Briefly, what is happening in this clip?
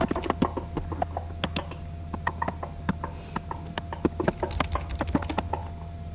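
Typing on a computer keyboard.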